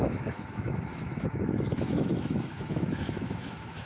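Felt-tip marker writing on a whiteboard: a run of short, irregular scratchy strokes over a low background noise.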